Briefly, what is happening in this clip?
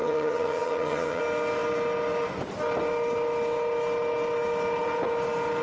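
Alco WDM3A diesel locomotive's horn heard from inside the cab, sounding in three long blasts with only brief breaks between them.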